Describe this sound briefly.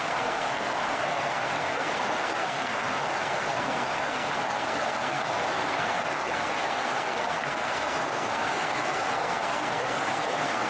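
A stream flowing steadily.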